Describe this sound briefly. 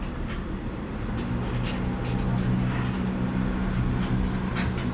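A steady low mechanical hum, with scattered sharp clicks and knocks on top.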